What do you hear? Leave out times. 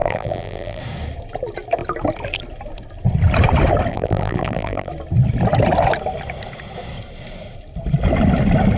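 Scuba regulator breathing, heard underwater.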